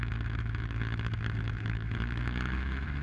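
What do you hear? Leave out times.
Arctic Cat snowmobile engine running steadily under way on the trail, its pitch rising and falling with speed.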